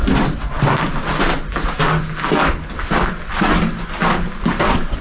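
Footsteps on the loose rock and dirt floor of a mine tunnel, walking at a steady pace of about one step every two-thirds of a second.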